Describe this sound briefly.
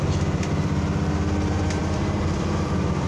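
Transbus ALX400 Trident double-decker bus heard from inside the passenger saloon while on the move: its diesel engine runs steadily, rising and falling in pitch several times through gear changes.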